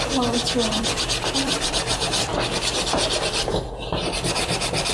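Chalk pastels rubbed and blended across paper in quick, even back-and-forth strokes, a dry scratchy rubbing.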